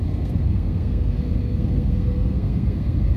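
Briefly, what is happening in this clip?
Steady low rumble inside the passenger cabin of an Airbus A320-family airliner, from its jet engines and the airflow, as it descends on approach to land.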